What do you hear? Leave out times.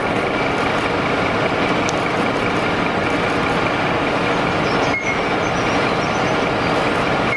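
Heavy diesel fire engines running steadily, with a thin steady high tone over the engine noise.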